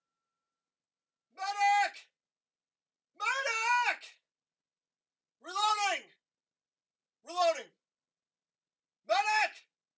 Speech > Solo speech
Complete Battlefields Vocal Sounds 1
Here is 1 of the complete set of soldiers yelling. This has some non uploaded sounds. Thought it might be easier for the consumer. Hope this helps with all your projects. If need a certain sound just reach out!
Scream, Battle, Vocal, War, Combat, Chatter, Army